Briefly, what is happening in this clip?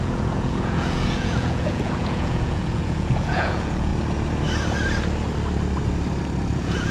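A boat's motor humming steadily at a low pitch, with wind and water noise around it.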